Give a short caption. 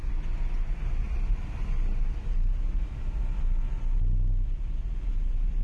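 Car cabin noise at track speed: a heavy, steady low rumble of engine, tyres and wind, with the engine note faintly rising and falling now and then.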